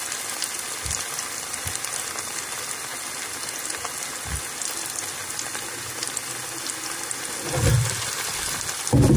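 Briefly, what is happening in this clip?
Food sizzling in hot oil in a nonstick frying pan.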